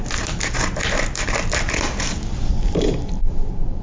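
Trading cards and their plastic holders and packaging being handled: a run of light clicks and rustles, with a sharper click about two seconds in and another near three seconds.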